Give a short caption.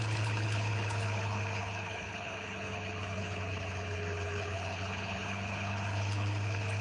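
Motorcycle engine running at a steady cruise with rushing wind and road noise, its pitch drifting gently up and down as the speed changes.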